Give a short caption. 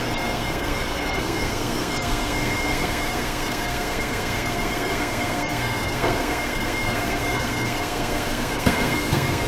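Machinery of a running chocolate process line: a steady mechanical hum and whir from its motors and pumps.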